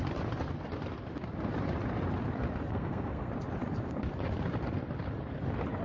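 Aerial firework shells bursting in a continuous rumble of overlapping booms, with sharper bangs standing out about a third of half a second in, around one and a half seconds in, and a close pair near four seconds in.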